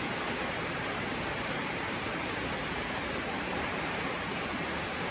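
Steady rain: an even, unbroken hiss with no single drops, calls or knocks standing out.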